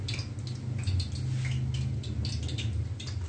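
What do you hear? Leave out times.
Raw chicken pieces pressed and turned by hand in a heap of cornstarch: many small irregular crunching clicks of the starch, over a steady low hum.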